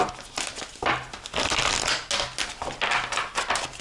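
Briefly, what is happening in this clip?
A deck of tarot cards being shuffled by hand: a run of quick, irregular papery slaps and rustles as the cards slide against each other.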